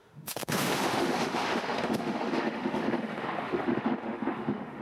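Thunderclap from a very close lightning strike: a sudden sharp crack about half a second in, then loud crackling, rumbling thunder that carries on.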